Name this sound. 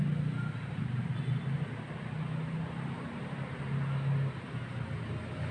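motor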